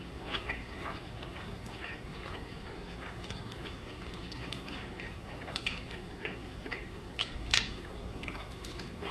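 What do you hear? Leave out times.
A person chewing and biting into food.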